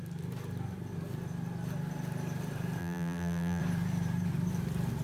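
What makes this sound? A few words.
engine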